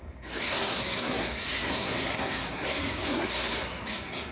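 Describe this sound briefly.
Radio-controlled monster trucks racing: a whine from the electric motors that rises and falls with the throttle, with the tyres scrubbing on the hard floor.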